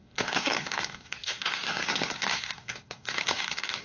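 Clear plastic bags of diamond painting drills crinkling as the strip of sealed packets is handled, in irregular crackly bursts.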